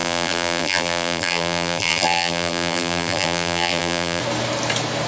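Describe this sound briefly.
Spoon clinking and scraping against a plate while eating, about a dozen small, irregular clicks, over a steady low hum.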